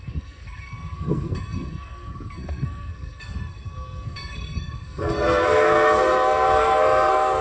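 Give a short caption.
Steam locomotive exhaust chuffing under a low rumble as the train approaches.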